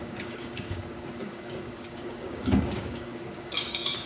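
Small clicks and ticks of hand work at a wall electrical box, with a soft knock a little under three seconds in and a brief rattle of clicks near the end.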